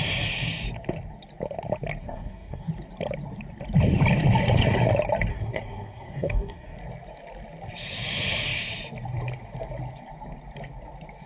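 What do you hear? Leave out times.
Scuba diver breathing through a regulator underwater.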